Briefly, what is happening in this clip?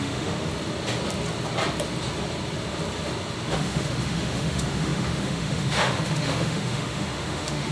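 Battered pork pieces deep-frying in a commercial fryer: a steady bubbling hiss of hot oil over a low rumble, with a few sharp clicks and splashes.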